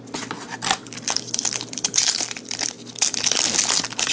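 Foil wrapper of a Topps Chrome baseball card pack being torn open and crinkled by hand: a run of sharp crackling rustles, loudest about two seconds in and near the end.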